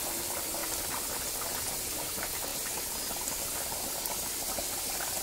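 Curry simmering in an iron wok over a wood fire: a faint, steady bubbling of the boiling liquid.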